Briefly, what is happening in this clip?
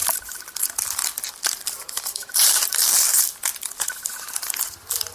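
Foil wrapper of a trading-card pack being cut open with scissors and handled as the cards are pulled out.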